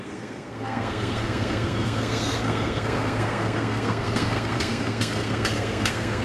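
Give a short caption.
Construction-site machinery: a heavy vehicle's engine running steadily with a low hum.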